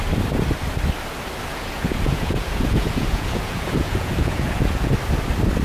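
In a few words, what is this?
wind noise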